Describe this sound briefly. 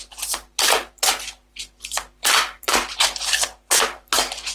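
A deck of Angel Wisdom Tarot cards being shuffled overhand.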